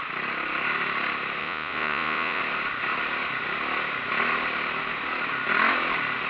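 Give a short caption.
Dirt bike engine running while riding, its pitch rising and falling with the throttle.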